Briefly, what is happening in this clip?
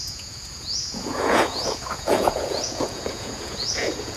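An insect drones steadily on one high pitch.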